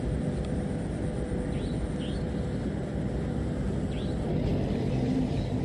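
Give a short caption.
Steady low outdoor rumble with a faint constant hum, and a few short, high rising chirps scattered through it.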